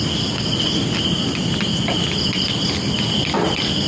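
Steady high-pitched insect chirring, with a few light metallic clicks as a two-jaw puller is handled around an armature's commutator; the loudest click comes about three and a half seconds in.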